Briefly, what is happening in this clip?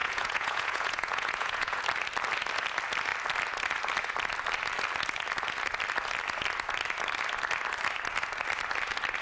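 Audience applauding steadily for a curtain call.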